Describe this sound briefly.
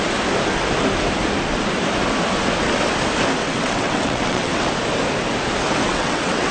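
Steady wash of breaking surf and churning water, with wind buffeting the microphone.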